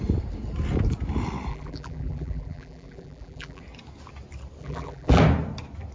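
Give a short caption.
Close-miked chewing and mouth noises of a man eating a burger, with low wind rumble on the microphone.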